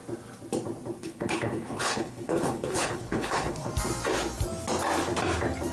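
Palette knife laying paint onto a stretched canvas: a series of short, sudden scraping strokes.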